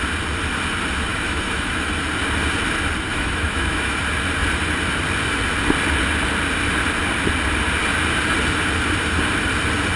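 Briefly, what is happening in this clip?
Steady rush of wind over a moving camera's microphone during a fast descent on an asphalt mountain road.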